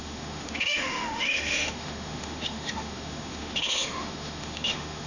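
A domestic cat meowing at wild birds it is watching. There is a long meow with a wavering pitch about a second in and a shorter call near four seconds, with a few faint ticks between.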